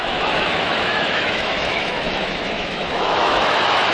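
Noise of a large football crowd, a steady dense wash of many voices that grows a little louder near the end as play reaches the goalmouth.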